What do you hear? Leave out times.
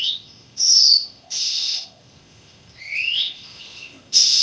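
Oriental magpie-robin calling.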